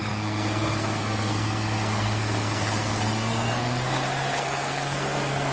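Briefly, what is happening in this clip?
Farmall farm tractor's engine working hard under load while pulling a weight-transfer sled.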